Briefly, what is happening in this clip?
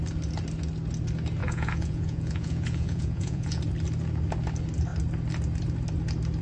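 Braided dough dumplings frying in shallow oil, sizzling with a steady patter of small crackles over a low steady hum.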